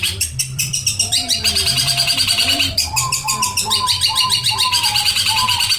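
Long-tailed shrike (cendet) singing a fast, rapid-fire run of high chirps, with a slower series of lower, stepped notes joining in from about three seconds in.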